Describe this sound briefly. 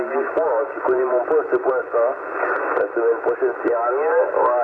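Another station's voice coming through a 27 MHz CB transceiver in upper sideband (SSB): continuous, narrow, band-limited speech with a faint steady hum underneath. The clarifier is being trimmed as it plays, to bring the sideband voice back to a natural pitch.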